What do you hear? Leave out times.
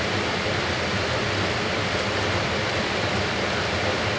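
Fisher & Paykel AquaSmart top-load washing machine with its basket spinning fast, a steady, even rush of water and air that does not change.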